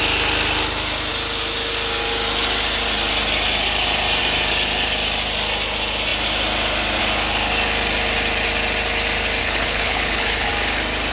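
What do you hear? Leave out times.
A high-compression (18.6:1) diesel engine converted to run on woodgas, running steadily under its own power and belt-driving a generator.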